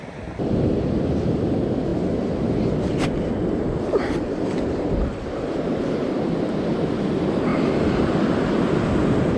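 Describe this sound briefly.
Ocean surf breaking and washing up the beach, with wind rushing over the microphone.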